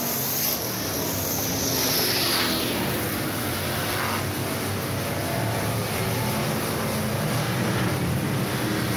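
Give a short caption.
Pack of dirt-track street stock race cars at racing speed, their engines revving and droning together as they circle the oval.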